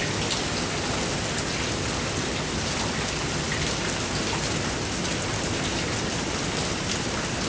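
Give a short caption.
Steady rain falling, an even hiss with a few sharper drop ticks.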